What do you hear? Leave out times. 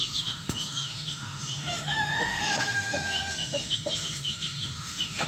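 Young chicks peeping in many short, high cheeps.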